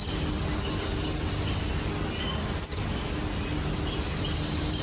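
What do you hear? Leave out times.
Forest ambience.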